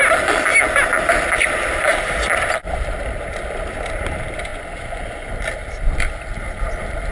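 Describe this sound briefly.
Water rushing and splashing around a moving boat, with indistinct voices, in several spliced stretches.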